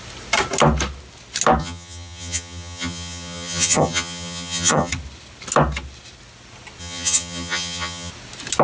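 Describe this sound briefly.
Stainless steel worm-drive hose clamps being tightened by hand with a small driver.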